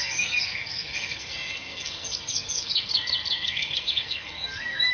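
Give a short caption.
Dawn chorus of songbirds chirping.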